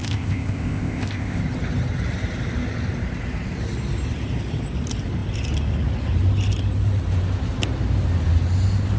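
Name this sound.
engine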